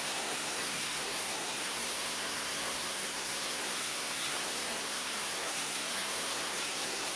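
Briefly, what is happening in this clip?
Dustless (wet abrasive) blasting nozzle spraying a water-and-abrasive stream against an aluminum boat hull for surface prep: a loud, steady hiss.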